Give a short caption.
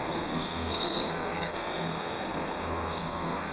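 Small songbirds chirping and twittering, many short high calls in quick succession, over a steady background hiss.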